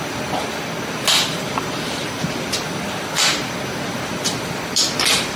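An Asian elephant feeding on stalks, with sharp snapping cracks as it breaks and crunches them: four loud snaps, the last two in quick succession, and a few fainter ticks, over a steady outdoor hiss.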